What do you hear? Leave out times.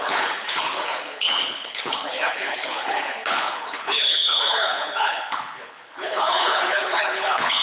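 Indoor volleyball play echoing in a gym: sharp smacks of the ball being hit and landing, players' voices calling out, and a few brief high squeaks of sneakers on the court.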